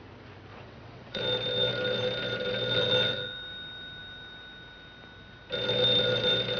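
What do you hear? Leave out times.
A few clicks.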